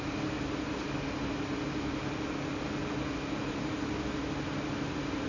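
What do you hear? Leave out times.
Steady mechanical hum with an even hiss, unchanging throughout.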